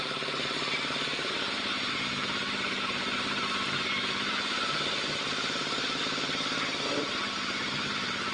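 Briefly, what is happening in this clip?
Engine-driven sawmill bandsaw cutting lengthwise through a log.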